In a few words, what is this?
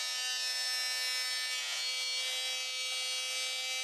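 oscillating multi-tool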